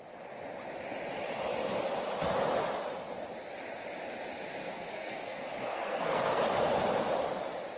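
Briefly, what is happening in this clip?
Small waves breaking and washing up a sandy beach.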